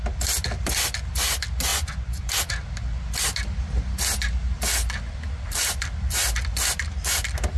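Hand trigger spray bottle squirting soapy water in quick repeated pumps, about two short hissing sprays a second, onto air-suspension line connections during a leak test.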